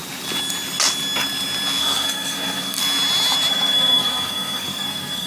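Traxxas Summit RC crawler's electric motor and gear drive running slowly, with a steady high-pitched whine. A single sharp knock comes about half a second in.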